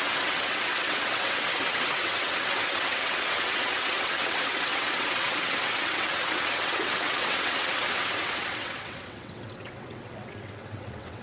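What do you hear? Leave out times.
Water rushing and pouring into a canal lock chamber through its open paddles as the lock fills, over the steady low hum of the narrowboat's engine ticking over.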